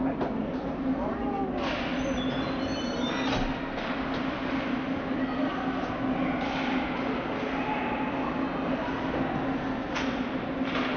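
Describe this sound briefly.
Indoor ice hockey rink ambience during a game: a steady low hum under distant shouting voices, skates scraping the ice and a few sharp knocks.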